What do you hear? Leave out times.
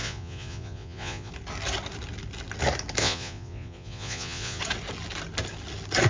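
Cabbage being shredded against a handheld cabbage peeler over a wooden cutting board.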